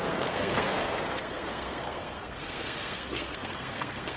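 Lifeboat's diesel engines running steadily with a low hum, under a rush of wind on the microphone and a few faint knocks.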